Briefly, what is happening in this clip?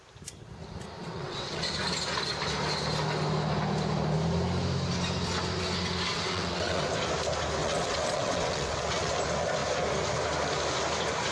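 Hitachi hydraulic excavator's diesel engine running under load as its bucket tears into a building wall, with constant crunching and clattering of breaking and falling debris.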